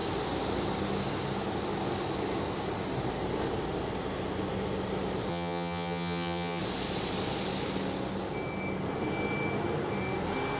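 Grain pouring in a steady hiss from a Manitou telehandler's tipped bucket onto a heap, over the telehandler's diesel engine running. The pour stops about two-thirds of the way through, leaving the engine, which rises in pitch near the end, and a thin high intermittent tone.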